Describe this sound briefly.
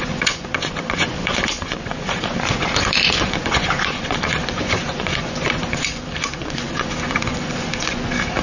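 Sulcata tortoise eating chopped cucumber and green beans from a ceramic dish: irregular sharp crunching clicks as its beak bites into the vegetables.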